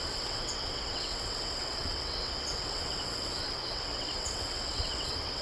Tapaw Farm, 達仁鄉台東縣 - Late night in the mountains
Late night in the mountains, Bird cry, Insect noise, Stream sound
Taitung County, Taiwan